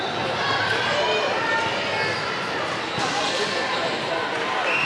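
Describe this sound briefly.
Busy indoor volleyball hall: many voices of players and spectators talking and calling over one another, with thuds of volleyballs being hit and bouncing on the court.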